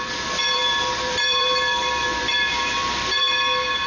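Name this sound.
steam locomotive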